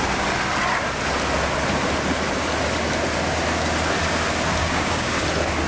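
Steady rush of water around a car crossing a flooded road, heard from inside the cabin, with the engine's low hum underneath.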